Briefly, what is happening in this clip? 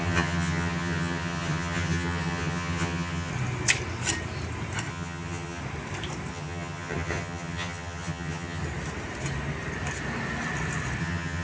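Wood fire crackling.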